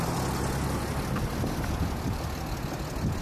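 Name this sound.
wind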